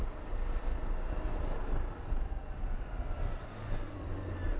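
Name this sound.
motorcycle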